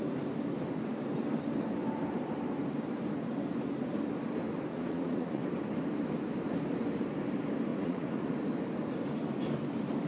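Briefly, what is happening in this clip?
Inside an R143 subway car pulling away from an elevated station and running along the track.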